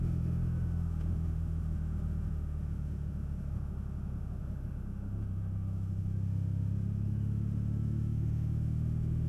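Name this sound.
motorcycle exhaust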